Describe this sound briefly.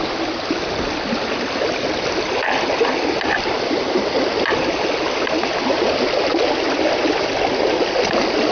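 Shallow, rock-bottomed mountain creek running and gurgling over rocks, a steady rush of water. A few short, sharp sounds stand out.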